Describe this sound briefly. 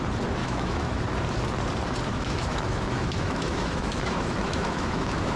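Steady rain falling, an even hiss.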